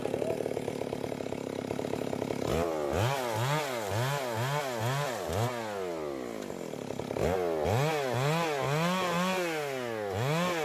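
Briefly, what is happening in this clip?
Two-stroke chainsaw cutting through a felled manii log.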